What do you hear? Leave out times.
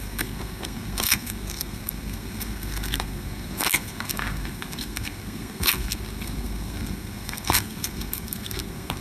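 Hands squeezing and pressing soft slime.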